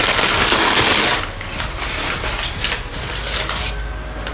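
Crumpled paper packing rustling and crinkling as it is pulled out of a shipping box, loudest for the first second or so, then lighter crackles.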